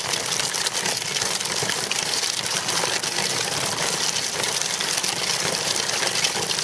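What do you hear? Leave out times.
Child's bicycle rolling steadily over rough pavement: a continuous rushing, rattling noise from the small tyre on the road surface and the shaking bike.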